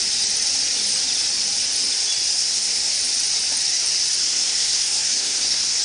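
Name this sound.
animal chorus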